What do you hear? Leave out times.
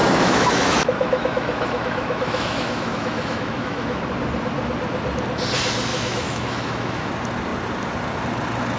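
City traffic at a road junction.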